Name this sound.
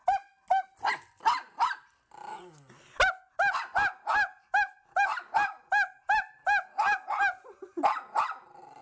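dog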